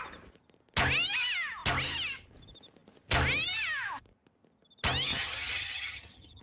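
A cat launcher firing four times, each sharp shot followed by a cat's falling, yowling screech. About four and a half seconds in, a shop window shatters in a burst of breaking glass.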